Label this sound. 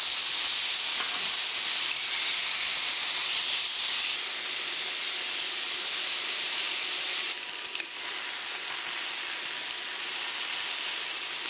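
sizzling meat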